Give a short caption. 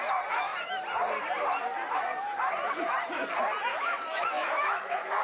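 A team of harnessed sled dogs barking and yelping together in a dense, overlapping chorus, the typical excited clamour of sled dogs waiting to be let go at a race start. Crowd voices run underneath.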